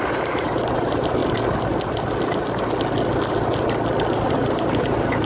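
Small motorcycle engine running steadily while riding along a road, with wind and road noise over it.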